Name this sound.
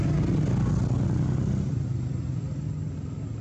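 vehicle engine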